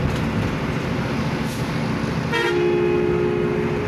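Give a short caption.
A moving bus's engine and road noise run steadily.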